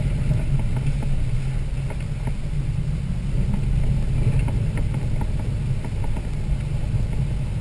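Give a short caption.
Toyota Land Cruiser FZJ80's straight-six engine running low and steady as the truck crawls a trail, with a few scattered knocks and clunks over the rough ground.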